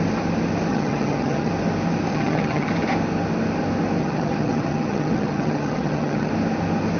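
Newmed Kronos S benchtop steam autoclave running a sterilisation cycle: a steady machine hum with a low drone and a fainter mid-pitched tone, unchanging throughout.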